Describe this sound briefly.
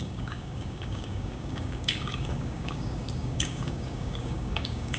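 A person chewing food close to the microphone.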